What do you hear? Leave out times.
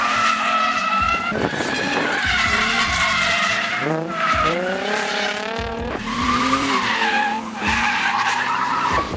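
Drift cars sliding with tires squealing and engines revving up and down.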